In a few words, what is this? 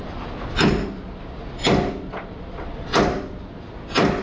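sledgehammer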